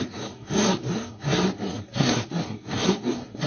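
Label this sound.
bamboo mat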